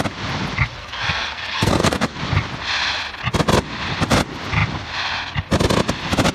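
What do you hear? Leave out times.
Fireworks display: aerial shells bursting in a dense barrage.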